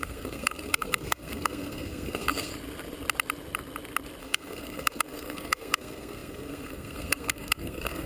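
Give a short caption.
Mountain bike descending a dirt singletrack at speed: a steady rumble of wind and tyres on dirt, with many sharp clicks and rattles from the chest-mounted camera banging on its mount.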